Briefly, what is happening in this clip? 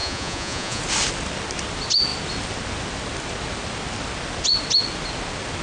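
A small bird calling: about six short, high chirps, each dropping sharply in pitch, some coming in quick pairs.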